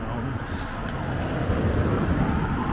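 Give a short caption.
A road vehicle passing by.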